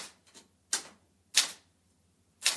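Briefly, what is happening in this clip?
Manual typewriter typed slowly with two fingers.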